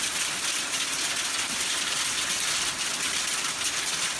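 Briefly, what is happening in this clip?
Hail falling with heavy rain: a dense, steady patter of small hailstones and raindrops striking the ground and pavement.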